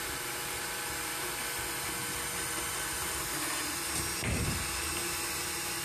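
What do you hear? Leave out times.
Anycubic i3 Mega 3D printer at work on a first layer: a steady whir of its cooling fans with the whine of the stepper motors driving the print head and bed.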